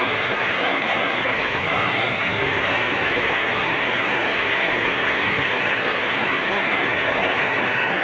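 Steady rush of river water pouring over a small cascade.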